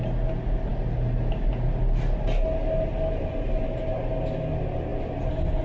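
Steady mechanical hum with a constant mid-pitched tone, and a few faint clicks.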